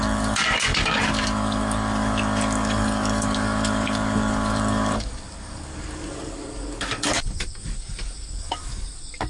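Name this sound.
sink tap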